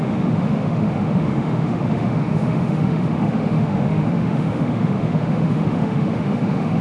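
Steady rumble and rush of a Shinkansen bullet train, heard from inside the passenger car while it runs.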